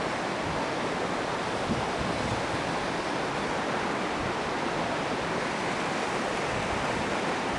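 A steady, even rushing noise outdoors, of the kind made by wind on the microphone or distant surf, with no motor whine standing out above it. It grows louder and more uneven near the end.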